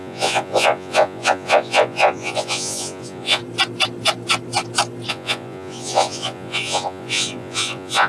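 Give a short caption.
Ink pad dabbed and rubbed along the edges of a card panel: a run of irregular light taps and short scuffs.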